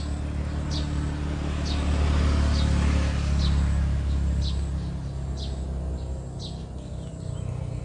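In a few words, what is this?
vehicle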